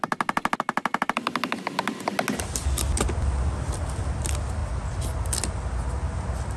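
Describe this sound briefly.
Steel chisel cutting a hinge mortise into a white melamine panel.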